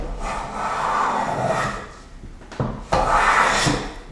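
A metal hand plane cutting shavings along the edge of a maple board in two strokes: a long one of about two seconds, then a shorter one starting about three seconds in.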